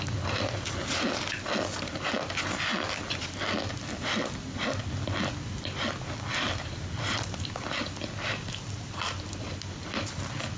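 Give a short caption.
Chunks of dried, chalky starch crunching and crumbling as fingers squeeze and break them.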